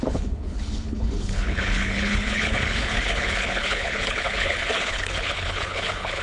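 Baitcasting reel being cranked in, a steady gear whir that starts about a second in and stops abruptly near the end. Low wind rumble on the microphone underneath.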